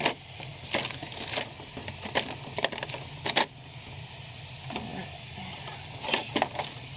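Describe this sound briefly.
Clear plastic packaging bags crinkling and crackling as hands handle them, in irregular sharp crackles, over a steady low hum.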